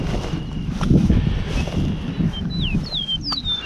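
Footsteps through dry, tall grass with wind buffeting the body-worn camera's microphone, uneven and rustling. A few short, high, falling chirps come in near the end.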